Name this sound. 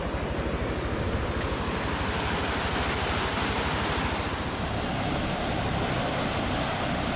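waterfall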